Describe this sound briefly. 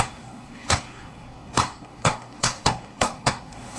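Black-capped capuchin monkey pressing keys on a MacBook Pro keyboard: about ten separate key taps at an uneven pace, some louder than others.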